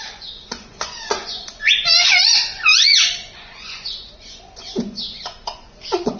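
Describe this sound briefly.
Indian ringneck parakeets squawking.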